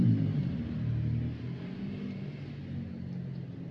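Batter-coated tempeh slices sizzling in hot oil in a wok. Under the sizzle runs a low, wavering rumble that fades away over the few seconds.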